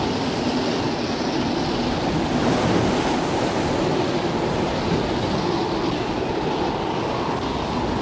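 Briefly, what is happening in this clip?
Hurricane-force storm wind blowing hard and without a break.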